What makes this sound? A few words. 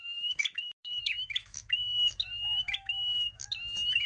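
tailorbird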